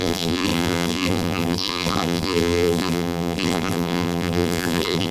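A person chewing a mouthful of food: soft, irregular crunches and mouth sounds, a few each second at first and sparser later.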